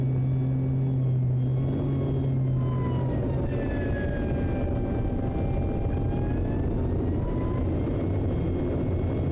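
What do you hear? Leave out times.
Turboprop engine and propeller of a KT-1B trainer aircraft, heard as a loud steady drone inside the cockpit in formation flight.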